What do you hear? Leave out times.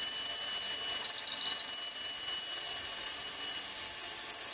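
Cordless drill boring into a concrete slab with a multi-material drill bit: a steady grinding drill sound with a high whine that slowly rises in pitch.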